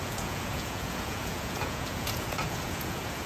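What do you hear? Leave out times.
Kitchen scissors snipping through a raw lobster's shell and the shell cracking as it is pulled apart by hand, heard as scattered sharp clicks and clanks on a steel tray over a steady hiss of background noise.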